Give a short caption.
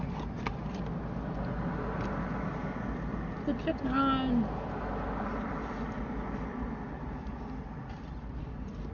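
A steady background rumble with scattered light clicks and rustles from a plastic takeout soup container being handled, and a few brief voice sounds.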